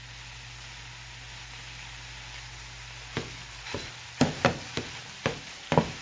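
Sausage and onions sizzling in a frying pan. From about halfway, a meat chopper tool strikes the pan about eight times in quick, uneven knocks as it breaks up the meat.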